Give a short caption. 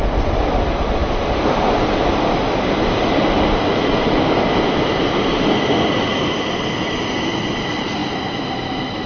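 Stockholm metro train moving through the station.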